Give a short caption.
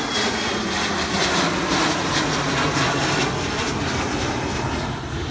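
Boeing 747-8 freighter's four GEnx turbofans at takeoff power.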